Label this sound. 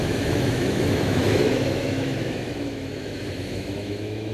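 motorcycle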